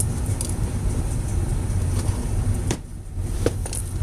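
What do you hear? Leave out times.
Steady low rumble in the background, with small scattered clicks and rattles of wires and a metal helping-hands clamp being handled on a workbench.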